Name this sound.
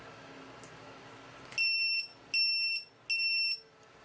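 alarm buzzer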